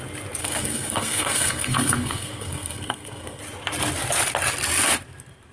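A young parakeet rummaging with its beak among plastic food packets in a plastic basket: crinkling plastic with scattered small clicks and taps, busiest toward the end, ending in a louder crackle before the sound cuts off suddenly just over four and a half seconds in.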